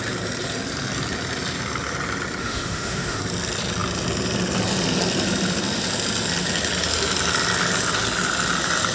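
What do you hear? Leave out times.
Egger-Bahn H0e narrow-gauge model locomotive running on 9 mm track: a steady whirring and rattling of its small motor, gearing and wheels.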